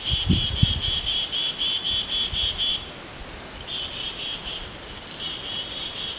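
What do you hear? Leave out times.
A small songbird singing a rapid trill over and over, about six songs.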